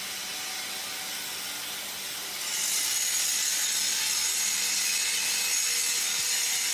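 Hand-held power grinder working a steel casting: a steady, high-pitched grinding hiss over a low workshop hum, louder and brighter from about two and a half seconds in.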